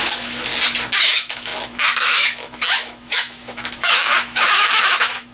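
A marker pen rubbing on an inflated latex balloon as its eyes are coloured in, in a series of quick, irregular strokes.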